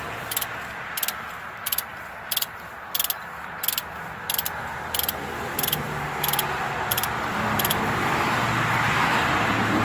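Ratchet with a 24 mm socket clicking in short, regular bursts, about two a second, as it runs the nut off a lower ball joint stud; the clicking stops about seven and a half seconds in. A low traffic hum runs underneath and swells near the end.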